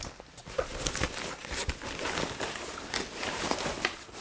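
Crinkling and rustling as a backpack-style diaper bag is handled and its pockets opened, with a few small knocks and clicks scattered through.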